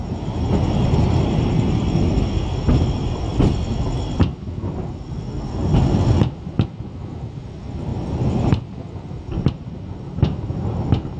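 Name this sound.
fireworks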